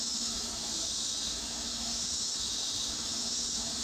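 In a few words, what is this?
insects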